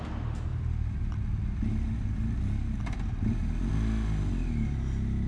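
Motorcycle engine running while riding, its pitch rising and falling once about three and a half seconds in.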